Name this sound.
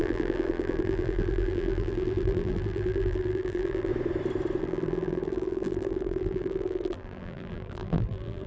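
electric scooter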